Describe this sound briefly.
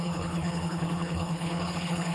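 Multirotor drone's electric motors and propellers running in flight: a loud, steady hum, heard through the camera carried on board.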